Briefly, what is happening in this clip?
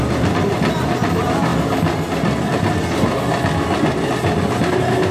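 Carnival street-parade din: percussion drumming with rapid clattering strikes over a dense background of crowd noise.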